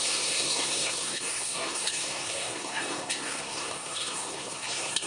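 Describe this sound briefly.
Sliced onions, garlic and green chillies sizzling in hot oil in a pressure cooker, stirred with a metal spatula that scrapes and clicks against the pot. A steady frying hiss with small scattered clicks.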